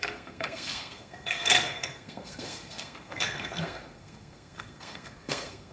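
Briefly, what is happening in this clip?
Irregular metallic clicks and clanks from a socket wrench and ratchet working the pinion nut on a Ford 8.8-inch rear axle's pinion flange.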